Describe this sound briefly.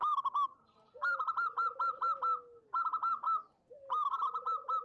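Zebra doves (local perkutut) singing in repeated cooing phrases.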